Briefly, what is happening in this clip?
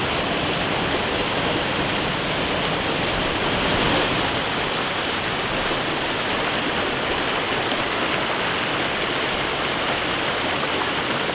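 Steady rush of a waterfall and fast-flowing river water.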